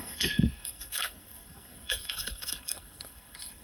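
Small metal and plastic clicks and ticks as a screwdriver works the float pivot pin out of a 1984 Honda 200X carburetor and the plastic float comes off. There are two sharp clicks within the first second, then a few faint ticks later on.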